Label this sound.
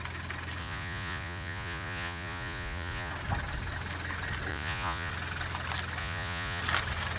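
engine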